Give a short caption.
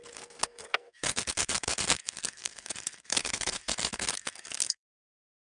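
Serrated knife sawing through pink foam board in rapid, scratchy strokes.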